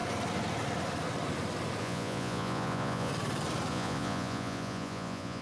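Steady low rumble with a hiss over it, growing fainter over the last couple of seconds.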